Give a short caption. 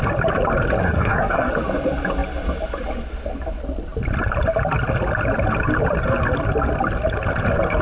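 Underwater breathing of a scuba diver through a regulator: a short high hiss on each inhale.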